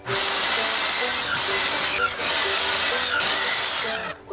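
A handheld power tool working into a wooden board, its motor stopping and starting several times in runs of one to two seconds, with a high whine that rises each time it spins up.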